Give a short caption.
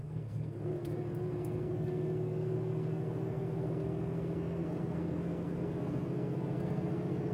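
Tanker truck's diesel engine running steadily while climbing a mountain road.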